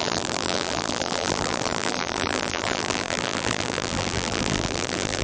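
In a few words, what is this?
ocean waves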